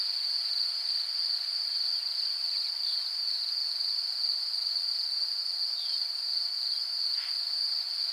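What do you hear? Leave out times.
Steady, high-pitched insect trill, cricket-like.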